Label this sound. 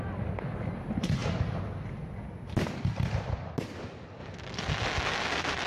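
fireworks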